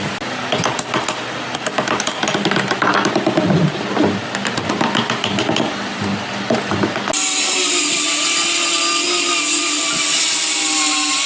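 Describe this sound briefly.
Wooden mallet striking a steel chisel in quick runs of sharp taps, chipping away the rough edge of a log-slice table top.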